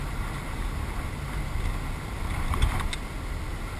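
Steady low rumble of engine and road noise inside a moving van's cabin, with one brief knock a little under three seconds in.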